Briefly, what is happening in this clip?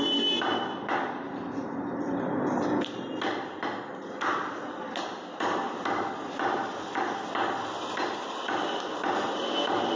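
Butcher's cleaver chopping raw chicken on a wooden log chopping block.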